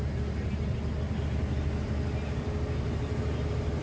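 Moving bus heard from inside the passenger cabin: a steady low rumble of engine, road and wind noise through the open windows, with a faint steady hum above it.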